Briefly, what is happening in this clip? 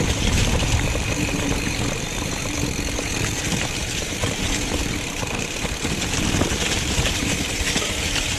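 Mountain bike rolling downhill over grass: a steady mix of low tyre rumble, bike rattle and a hissing rush.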